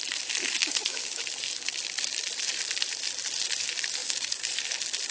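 Garden hose spray nozzle jetting water: a steady hiss with a dense patter of droplets splattering on the wet concrete pool deck.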